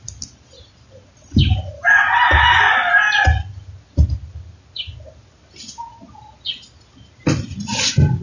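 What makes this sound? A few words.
rooster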